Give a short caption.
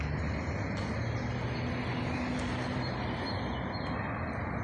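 Steady outdoor background noise with a low hum that comes and goes.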